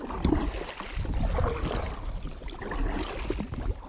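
Kayak paddle strokes: the blade dipping and pulling through the water with splashing and dripping, swelling a few times about a second apart over a low rumble.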